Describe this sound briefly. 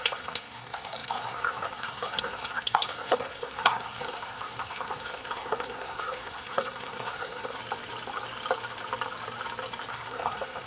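Thin stream of tap water running from a kitchen faucet into a stainless steel sink, with irregular splashes and ticks as a cat paws and bites at the stream.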